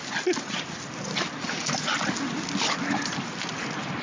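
A dog thrashing about on a lawn on its leash, a run of quick scuffs and sharp clicks with a few brief dog vocal sounds.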